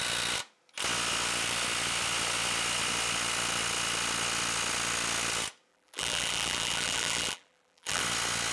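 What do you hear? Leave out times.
Milwaukee M12 FUEL half-inch compact impact wrench hammering on a very tight truck wheel nut, trying to crack it loose.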